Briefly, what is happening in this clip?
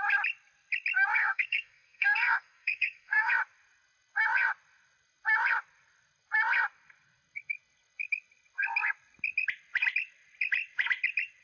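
Recorded quail calls played loudly through the horn loudspeakers of a quail caller. Short calls repeat in quick series.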